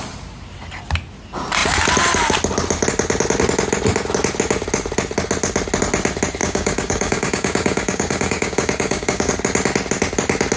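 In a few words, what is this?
model engine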